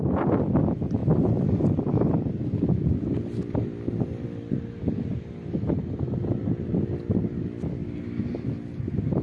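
Wind buffeting the microphone in irregular gusts. As the gusts ease about three seconds in, a steady engine-like hum shows through underneath, fading again near the end.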